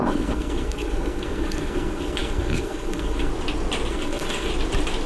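Small metallic clicks and scrapes of a coaxial DC block and its RF connectors being handled and screwed together by hand, with one sharper knock just after the start.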